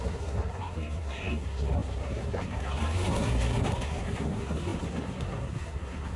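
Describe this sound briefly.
Engines of 1948 Davis Divan three-wheeled cars running at low speed as the cars are driven into position, with a steady low rumble.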